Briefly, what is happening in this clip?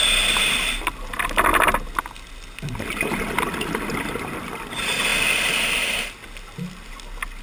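Scuba diver breathing underwater through a regulator.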